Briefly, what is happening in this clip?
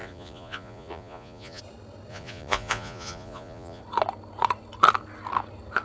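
Pieces of baked clay pot being bitten and chewed right at the microphone.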